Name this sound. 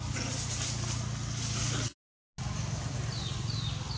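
ambience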